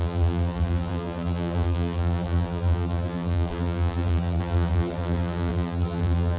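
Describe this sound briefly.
Huka Falls: the Waikato River's white water pouring through a narrow rock channel, a loud, steady rush of water with a deep low end and no let-up.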